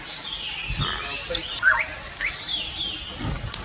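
Birds chirping and calling outdoors, short rising and falling calls throughout, with two sharp clicks, one about one and a half seconds in and one near the end.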